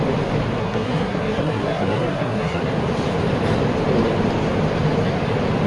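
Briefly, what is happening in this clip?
Steady rushing hum of ceiling fans running, with no recitation over it.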